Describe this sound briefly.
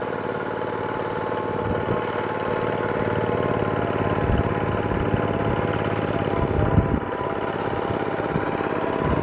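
Kubota walking tractor's single-cylinder diesel engine running steadily as its cage wheels churn through a flooded rice paddy, with a few short knocks.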